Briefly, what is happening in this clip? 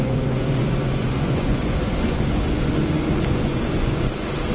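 Mazda MX-6 engine running steadily while driving, heard from inside the cabin, with a steady engine drone and tyre noise from the wet road.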